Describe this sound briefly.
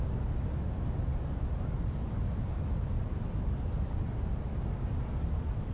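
Niagara River rapids rushing steadily, a continuous noise heavy in the low range with no breaks.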